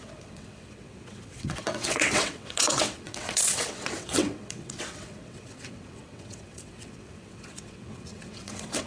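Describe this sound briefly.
Fluffy slime being squeezed, stretched and kneaded by hand, giving dense crackling clicks.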